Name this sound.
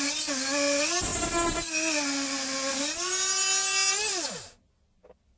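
electric drill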